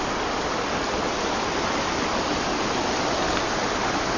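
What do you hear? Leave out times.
Small waterfall splashing in several streams over a fallen log onto rocks.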